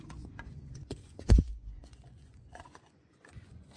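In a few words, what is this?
knocks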